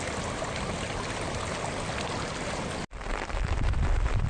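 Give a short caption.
Steady rain falling, an even hiss dotted with fine raindrop ticks.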